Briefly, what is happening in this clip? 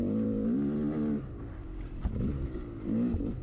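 Dirt bike engine revving up and down over and over.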